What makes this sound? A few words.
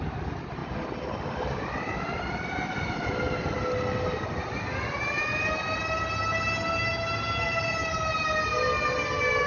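siren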